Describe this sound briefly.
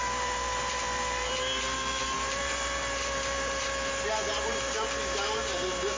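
MSD Mag 44 magneto ignition test bench running and firing a row of spark plugs, giving a pitched mechanical whine.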